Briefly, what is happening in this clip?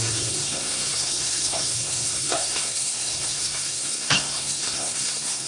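Butter sizzling as it melts in a stainless steel pan.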